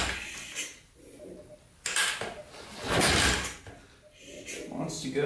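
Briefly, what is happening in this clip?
Yamaha XT500 air-cooled single-cylinder engine being kick-started with the choke off.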